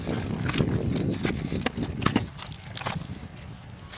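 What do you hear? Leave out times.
Oyster shells knocking and clattering together as a mesh bag of freshly harvested oysters is lifted and handled, in scattered sharp clacks over a steady low rumble.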